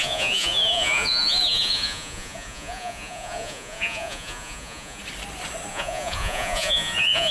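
Birds chirping faintly: a run of short, repeated calls, with a few higher chirps mixed in.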